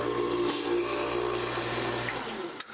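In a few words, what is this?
juicer motor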